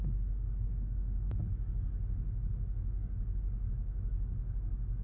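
A vehicle's engine running, heard from inside the cabin as a steady low rumble.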